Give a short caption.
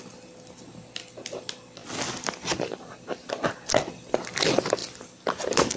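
Plastic shrink wrap being cut with a knife and pulled off a cardboard phone box.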